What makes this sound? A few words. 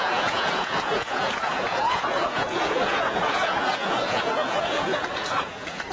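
audience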